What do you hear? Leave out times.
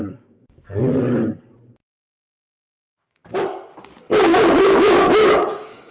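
Large dogs barking in loud, deep, repeated barks.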